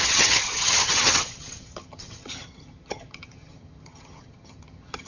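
Thin plastic wrapping crinkling as it is handled for about a second and a half, then a few light clicks and taps from a small LED light and its foam carry case being handled.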